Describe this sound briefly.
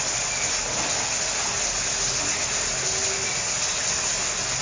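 A steady, high-pitched hiss of background noise.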